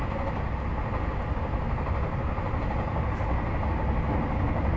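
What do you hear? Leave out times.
JR Hokkaido 721 series 4000-subseries electric train with Toshiba GTO inverter drive, heard from inside a motor car while running at line speed: steady wheel and rail noise.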